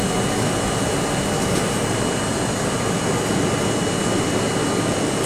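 New York City subway C train running steadily through a tunnel, heard from inside the car: an even rumble of wheels on rails and motor noise.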